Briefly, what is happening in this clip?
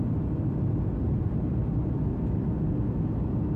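Jet airliner cabin noise during the climb after take-off: a steady, even roar of the turbofan engines and airflow, mostly deep, with a faint steady whine running through it.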